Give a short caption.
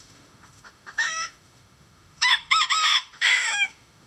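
Bantam chickens clucking and calling.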